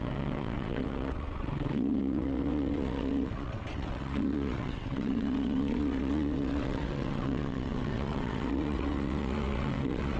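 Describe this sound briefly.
Single-cylinder four-stroke engine of a 2014 Husaberg FE350 enduro bike being ridden, revving up and down over and over with the throttle, its pitch rising and falling.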